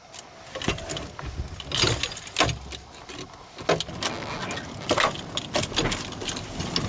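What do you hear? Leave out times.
Irregular metallic rattling, clicking and clanking of a Club steering-wheel lock being fumbled against a car's steering wheel.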